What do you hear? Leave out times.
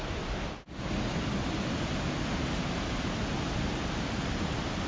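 Rushing mountain creek, white water tumbling over rocks and fallen logs in a steady rush.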